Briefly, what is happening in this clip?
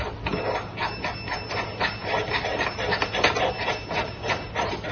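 Caps being twisted onto the tops of the metal posts of a cryolipolysis machine's handle holder.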